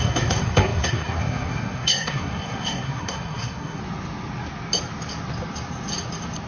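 Scattered light clicks and clinks of kitchen cookware, a few with a short metallic ring, over a steady low hum.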